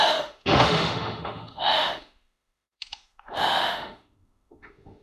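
A tired man sighing and breathing out heavily four times, the breaths coming about a second apart, with a couple of faint clicks about three seconds in.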